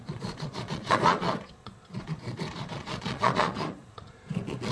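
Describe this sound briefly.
A small knife sawing through slices of a ripe tomato on a miniature wooden cutting board.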